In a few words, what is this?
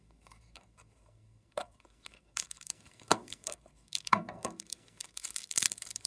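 plastic packet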